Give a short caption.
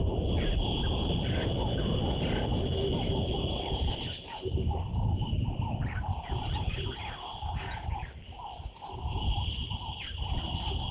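African bush ambience.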